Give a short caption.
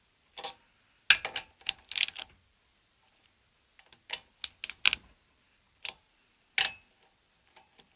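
Ratchet torque wrench clicking in short, irregular bursts with pauses between, as the cylinder head nuts of an air-cooled VW engine are tightened in turn on the first torquing pass.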